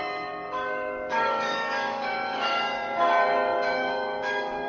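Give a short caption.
Laura Spelman Rockefeller Memorial Carillon's bells played from the baton keyboard: a quick run of struck notes, many ringing on and overlapping one another.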